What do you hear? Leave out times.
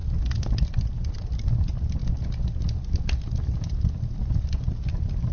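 Wood fire burning in a fireplace.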